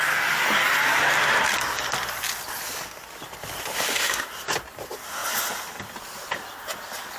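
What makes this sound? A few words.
footsteps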